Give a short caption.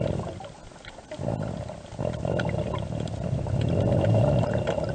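Underwater sound picked up by a camera in its housing: swells of gurgling, bubbling water noise that rise and fade several times, with scattered sharp clicks.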